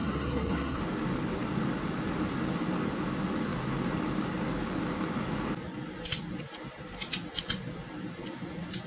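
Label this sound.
rumble and clicks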